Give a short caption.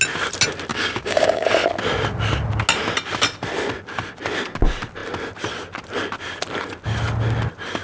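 Egg frying in butter in a non-stick pan, sizzling and crackling, among a run of short clicks and knocks.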